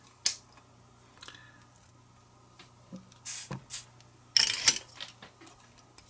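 Flush cutters snip an LED lead on a circuit board with one sharp click about half a second in. Scattered clicks and a brief scraping rustle follow from the tools and board being handled, loudest shortly before the end.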